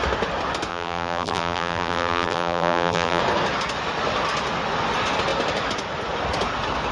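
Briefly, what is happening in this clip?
A 5-inch gauge live-steam locomotive running along the track, heard from aboard: a steady, loud running noise with fine clicking of wheels on the rails.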